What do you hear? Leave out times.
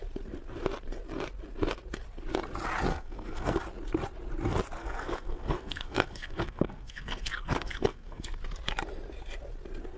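Soft shaved ice coated in matcha powder being crunched and chewed, a dense run of crackling bites throughout, with a metal spoon scraping against the bowl.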